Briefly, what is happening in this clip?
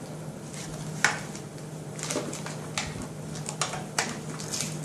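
Irregular clicks and knocks of a plastic external hard-drive case being handled, turned over and set down on a wooden table, with its cables being moved about.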